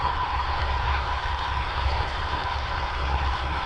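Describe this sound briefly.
Tractor engine running at a steady speed, with a thin steady whine over the low engine hum.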